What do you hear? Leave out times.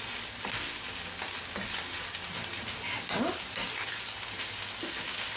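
Tuna, onion and sweetcorn filling sizzling in a frying pan while a wooden spoon stirs and scrapes it around the pan, with a steady hiss and irregular scraping strokes.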